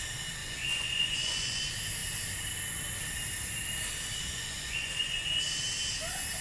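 Forest insect chorus: several steady high-pitched drones, with a rising trilled phrase that repeats about every four seconds. A few faint short chirps near the end.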